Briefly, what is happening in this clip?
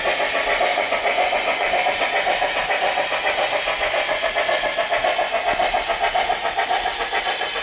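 Steam-locomotive chuffing and hissing from a Märklin Union Pacific Big Boy model.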